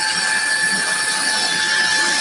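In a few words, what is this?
surgical drill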